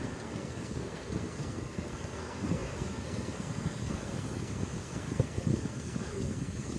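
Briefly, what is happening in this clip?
Steady wind and road noise from a moving bicycle.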